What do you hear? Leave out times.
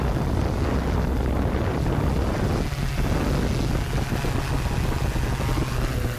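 Yuneec Q500 quadcopter's electric motors and propellers running steadily as the drone descends and sets down on gravel, heard close up from the drone's own onboard camera.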